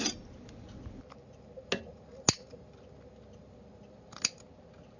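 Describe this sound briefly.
Metal spoon clinking and scraping against a stainless steel mixing bowl while stirring flour into chopped vegetables: about a dozen sharp clinks.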